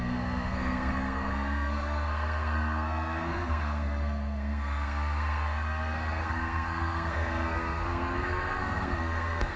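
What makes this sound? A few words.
motorcycle engine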